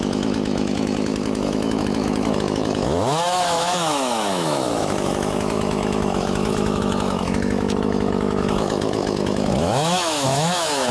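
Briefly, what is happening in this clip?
ZimAni 450 two-stroke chainsaw delimbing a felled dead spruce.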